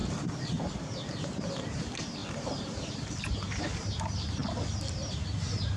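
Small birds chirping in the background: many short, high, falling chirps in quick succession, with a couple of sharp knocks, one a little over one and a half seconds in.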